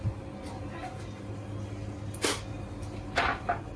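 Two sharp clicks about a second apart, with a smaller one just after the second, from a plastic spice jar's flip-top lid being snapped shut and the jar being handled on a granite worktop. A low steady hum runs underneath.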